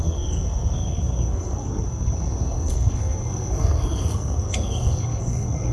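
Steady high-pitched insect drone of an evening insect chorus, with a few faint short falling chirps over it and a low rumble underneath.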